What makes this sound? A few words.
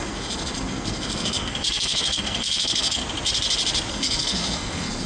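animal call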